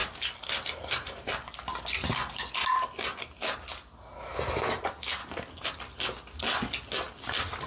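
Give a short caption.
Close-miked eating sounds.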